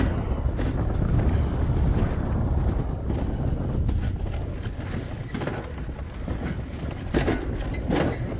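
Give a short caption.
Alpine coaster sled rolling along its steel tube track with a steady rumble.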